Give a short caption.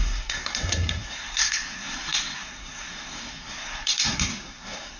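Band-type piston ring compressor being ratcheted tight around a piston with its key: scattered sharp metallic clicks.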